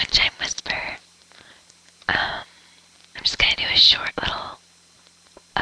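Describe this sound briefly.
A person whispering in short phrases with pauses between them.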